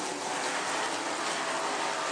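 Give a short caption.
Several dirt-track race cars running around the oval together, their engine notes overlapping and rising and falling continuously as they accelerate and ease off.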